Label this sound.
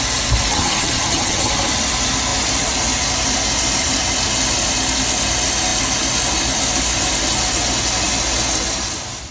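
water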